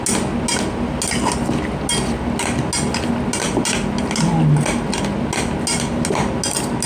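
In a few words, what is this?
mixing bowl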